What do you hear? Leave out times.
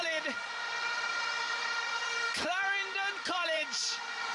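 Stadium crowd noise with horns blowing in the stands.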